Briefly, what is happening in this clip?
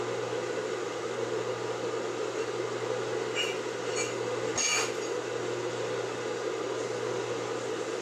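Steady electric hum of a motor or fan. Cloth is handled over it.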